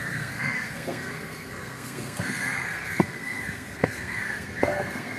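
Crows cawing over and over, with sharp chops of a cleaver striking through a large trevally's head into a wooden chopping block; the three loudest chops come a little under a second apart past the middle.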